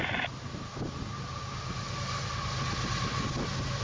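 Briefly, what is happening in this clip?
Approaching CSX diesel freight locomotive, its engine a steady low rumble growing louder, sounding its multi-tone air horn.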